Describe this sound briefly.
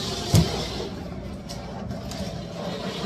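Knocks and bumps as shoe cabinets are handled.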